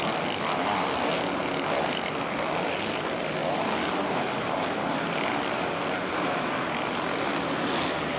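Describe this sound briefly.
Several supercross dirt bikes racing round an indoor arena track, their engines revving up and backing off in a continuous din, with wavering engine pitch early on.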